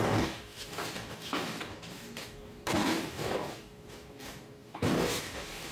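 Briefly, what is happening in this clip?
Cardboard shipping boxes set down and handled on a wooden table: four loud thumps with quieter knocks and cardboard handling between them.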